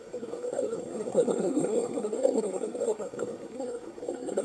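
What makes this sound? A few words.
air bubbles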